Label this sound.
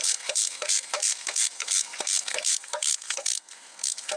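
ratchet wrench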